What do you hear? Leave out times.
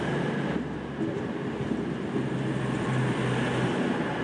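Class 221 Super Voyager diesel-electric multiple unit departing and passing close by, its underfloor diesel engines running under power with the rumble of the passing carriages. The engine note shifts and swells a few times as the cars go by.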